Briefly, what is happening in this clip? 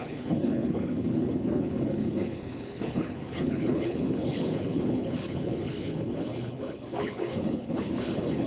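Diesel railcar heard from inside its cab, rolling slowly through yard points with a steady rumble.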